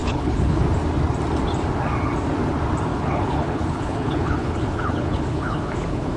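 Wind buffeting the microphone as a steady low rumble, with faint, scattered bird chirps over it.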